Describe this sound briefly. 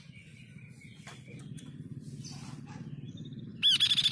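Crescent-chested babbler (tepus pipi perak) singing.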